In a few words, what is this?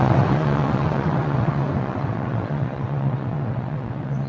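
race car engine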